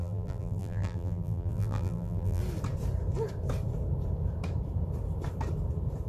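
Tennis ball volleyed back and forth between two rackets, a sharp pock of ball on strings about once a second, over a low steady background rumble.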